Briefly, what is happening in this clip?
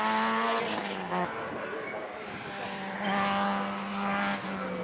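Small rally car engines revving hard through the gears, the pitch climbing and dropping at each gear change, again and again.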